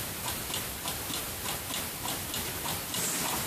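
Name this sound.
ticking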